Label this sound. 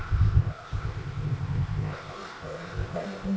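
snowmobile engine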